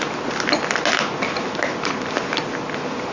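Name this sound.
packaging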